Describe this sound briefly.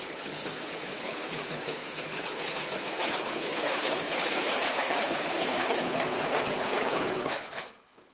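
Hornby No. 2 Special clockwork tank locomotive running on tinplate O gauge track: a dense metallic clatter of wheels and clockwork mechanism.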